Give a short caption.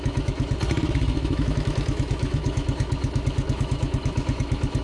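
Yamaha SR400's single-cylinder four-stroke engine, breathing through a MotorRock fishtail up-muffler, idling with a deep, fast, even beat just after being kick-started.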